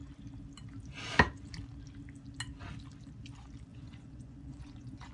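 A spatula tossing dressed pasta salad in a glass bowl: many small wet clicks, with one louder knock about one and a half seconds in, over a faint steady hum.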